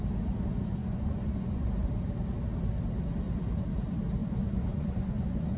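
Steady low rumble inside a semi-truck's cab at highway speed: the diesel engine running with tyre and road noise.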